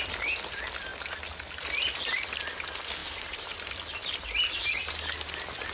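Chicken frying in hot ghee in a kadhai over a wood fire: a steady sizzle with small crackles. Small birds chirp in short calls in a few clusters over it.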